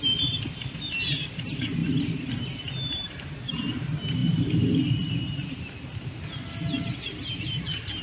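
Songbirds chirping and singing in many short calls, with a quick run of repeated notes about six and a half seconds in, over a low, uneven rumble.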